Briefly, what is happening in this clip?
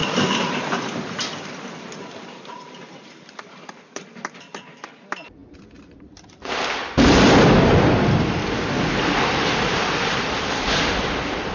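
Demolition of a concrete tower: a sharp blast.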